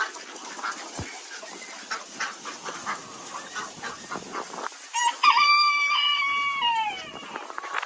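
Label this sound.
rooster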